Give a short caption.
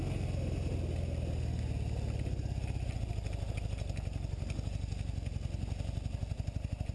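Honda CB450SC Nighthawk's 447 cc parallel-twin engine running steadily as the motorcycle is ridden slowly over a rough dirt road.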